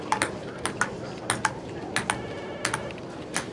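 Table tennis rally: the ball clicking off paddle and table in quick pairs, a bounce and a hit about every two thirds of a second.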